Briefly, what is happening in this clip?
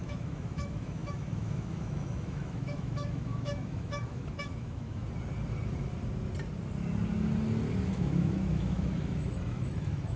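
Street traffic noise: a steady low rumble of cars and motorbikes going by.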